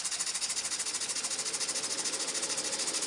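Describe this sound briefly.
Small model steam plant running steadily: a Muncaster table engine turning over fast on steam from a 3-inch gas-fired fire-tube boiler, heard as an even hiss of steam and gas burner. The gas has just been turned up, and the engine is picking up a little speed.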